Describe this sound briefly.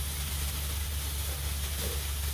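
Diced marinated steak sizzling steadily on a hot flat-top griddle, with a steady low hum underneath.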